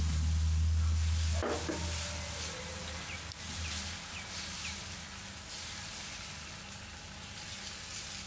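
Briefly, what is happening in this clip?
Dosa batter sizzling on a hot flat tawa as it is ladled on and spread out in circles, the hiss slowly fading.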